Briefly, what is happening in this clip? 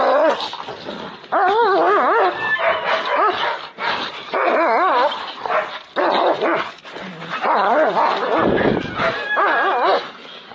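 German Shepherd screaming and yelping in pain while it is bitten in a dog fight.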